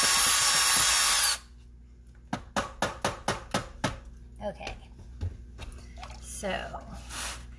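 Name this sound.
drill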